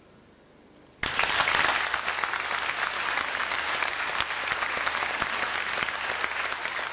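Audience applause: after about a second and a half of quiet, many people break into clapping all at once, a dense, steady clatter that carries on and eases slightly toward the end.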